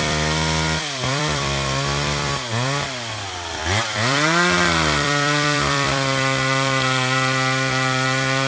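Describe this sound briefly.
McCulloch Pro Mac 55 two-stroke chainsaw cutting small spruce. It is revved up and down sharply several times and held at a steady high throttle for long stretches through the cuts.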